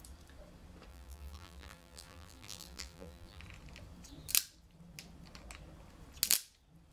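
Snow crab leg shells cracking in a hand-held metal crab cracker: two loud, sharp cracks about two seconds apart, with small clicks and crunches of shell between them.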